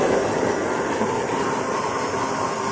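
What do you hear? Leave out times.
Faller PlayTrain toy train running on plastic track.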